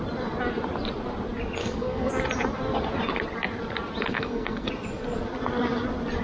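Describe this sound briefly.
A flying insect buzzing with a steady, slightly wavering hum.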